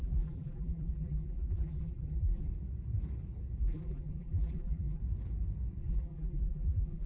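Cabin rumble of an Airbus A320 rolling along the ground, its engines running at low thrust, heard from a window seat over the wing. Faint soft knocks come about every three-quarters of a second.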